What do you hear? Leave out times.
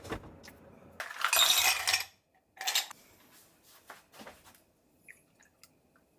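Intermittent clinks, scrapes and knocks of household items being handled.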